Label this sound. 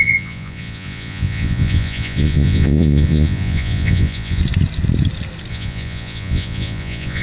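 frying food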